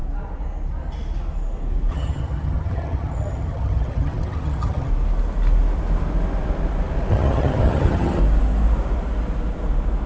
cologne, street café, traffic
café am roemerpark, sitting outside. traffic, laughter, café atmosphere inside/outside. recorded june 4, 2008. - project: "hasenbrot - a private sound diary"
Cologne, Germany